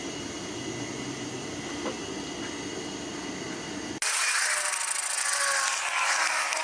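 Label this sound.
hand saw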